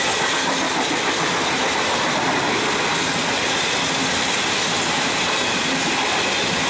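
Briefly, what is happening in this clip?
A freight train's hopper wagons rolling past on the track: a steady rumble and clatter of steel wheels on the rails.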